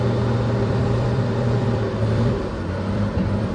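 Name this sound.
dump truck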